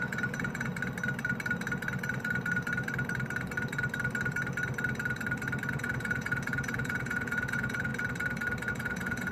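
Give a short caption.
A couple of knocks.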